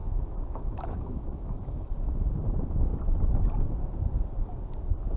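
Wind buffeting the microphone over water sloshing against a kayak's hull on a choppy sea, with a few faint clicks from handling the fishing tackle.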